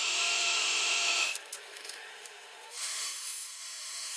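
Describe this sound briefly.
WEN 1×30-inch belt sander running with a steel chisel's bevel ground against the belt: a steady motor whine under a scraping hiss.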